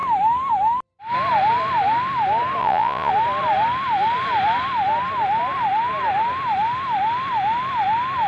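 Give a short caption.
Fire engine sirens. One runs a fast yelp.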